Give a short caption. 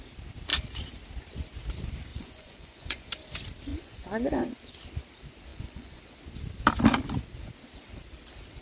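A long-handled grabber tool picking up fallen citrus fruit among dry leaves: scattered clicks and knocks of the tool's jaws and the fruit, with rustling of the leaf litter and a low wind rumble on the microphone.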